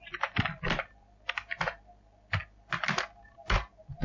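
Typing on a computer keyboard: about seven separate keystrokes, irregularly spaced, with the loudest stroke near the end.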